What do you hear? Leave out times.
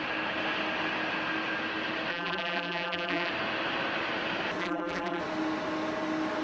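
Jet airliner engines running steadily, a constant roar with a strong low hum and fainter whining tones that drift slowly in pitch.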